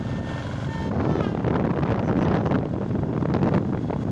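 Running noise of a moving vehicle on a paved road, with wind buffeting the microphone; a louder rushing swell starts about a second in and eases off near the end.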